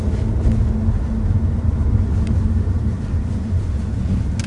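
Car cabin noise while driving: a steady low rumble of engine and road heard from inside the car, with a light click near the end.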